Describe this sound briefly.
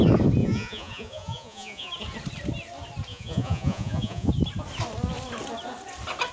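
A flock of chickens, hens, roosters and young birds, clucking and calling in many short scattered calls.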